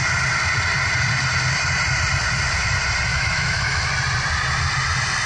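ATR 72-500 turboprop's engines and six-blade propellers running as the aircraft rolls along the runway: a loud, steady whine of several held tones over a low rumble, edging slightly up in pitch near the end.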